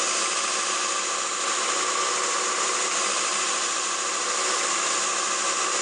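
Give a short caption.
Belt grinder running with a steel golf wedge head held against the abrasive belt in long strokes, a steady grinding noise that swells slightly now and then. The sole is being ground down to shape a C grind.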